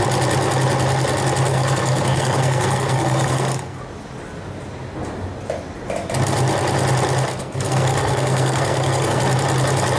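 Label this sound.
sewing machine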